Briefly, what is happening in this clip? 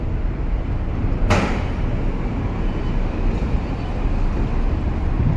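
A metro train stands at the platform with a low steady rumble.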